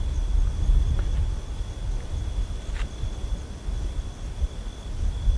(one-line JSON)
{"title": "Camino de Torrejón de Velasco a Valdemoro, Torrejón de Velasco, Madrid, Spain - Night field recording", "date": "2018-08-02 02:30:00", "description": "Night promenade field recording\nUnpaved gravel road (plus eventual dog)\nZoomh1 + Soundman – OKM II Classic Studio Binaural", "latitude": "40.21", "longitude": "-3.72", "altitude": "614", "timezone": "GMT+1"}